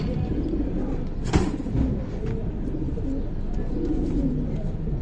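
Domestic pigeons cooing, a repeated low wavering coo. A single sharp knock about one and a half seconds in is the loudest sound.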